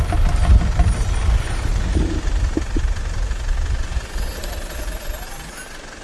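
Wind buffeting the camera microphone: a loud, gusty low rumble that fades toward the end.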